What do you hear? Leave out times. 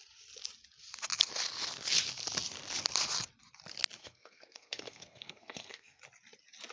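Olive-tree leaves and twigs rustling and crackling close to the microphone as the branches are handled during olive picking.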